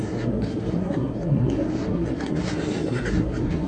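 Hands handling a cloth jewellery pouch and a cardboard gift box: a run of soft, irregular rustles and scratches, over a steady low hum.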